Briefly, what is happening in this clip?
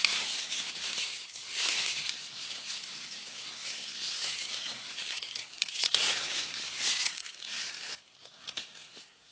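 Leafy greens being picked by hand close to the microphone.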